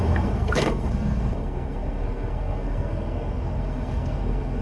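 Cargo truck's engine running with a steady low hum, and a short hiss just before a second in.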